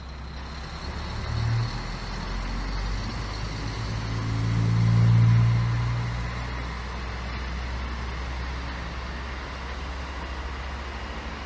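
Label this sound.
diesel railcar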